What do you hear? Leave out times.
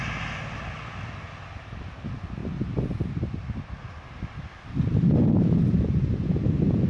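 Wind buffeting the phone's microphone in loud, uneven gusts of rumble.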